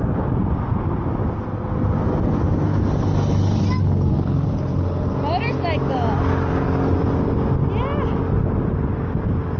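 Steady outdoor rumble of wind on the microphone, with a vehicle engine running nearby that is strongest in the middle of the stretch, and a few short high chirps over it.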